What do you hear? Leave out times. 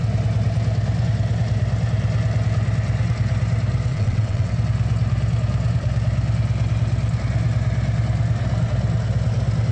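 Harley-Davidson Street Glide SP's 1868 cc Milwaukee-Eight 114 V-twin engine idling steadily.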